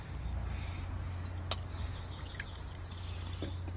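A metal spoon clinks once against a glass mixing bowl, a short sharp ring about halfway through, with a few faint ticks of stirring around it.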